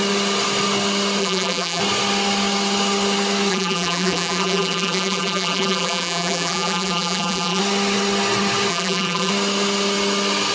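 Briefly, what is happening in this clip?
OMNI CNC router spindle running steadily as its bit carves a 3D relief into an aluminium plate. It makes a constant tone over dense cutting noise.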